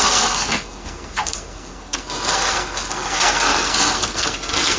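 Utility knife slicing through packing tape on a cardboard box, scratchy scraping strokes with rustling cardboard: a long stroke at the start, then more scraping and ticks from about halfway through.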